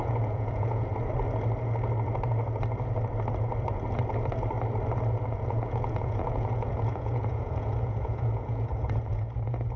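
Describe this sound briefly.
Steady wind buffeting and road rumble on a handlebar-mounted GoPro Hero 4's microphone as a bicycle rides along.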